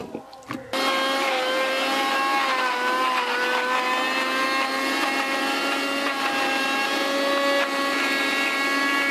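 A few knocks of pineapple pieces going into a mixer grinder jar. About half a second in, the electric mixer grinder's motor starts running with a steady high hum, its pitch wavering slightly as it blends.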